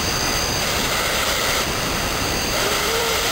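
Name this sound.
blowing breath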